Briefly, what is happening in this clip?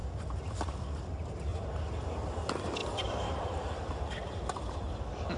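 Tennis court sound from a broadcast: repeated sharp pops of racket strikes on the ball.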